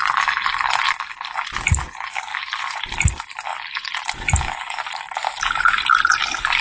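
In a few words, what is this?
pouring water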